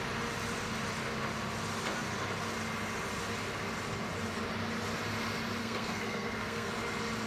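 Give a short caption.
Heavy diesel engines of a Volvo crawler excavator and dump trucks running steadily under load while soil is dug and loaded.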